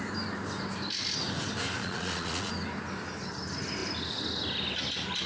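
Songbird calling: short sharp chirps about a second in and again around two and a half seconds, a thin drawn-out whistle in the middle, and a quick pair of chirps near the end.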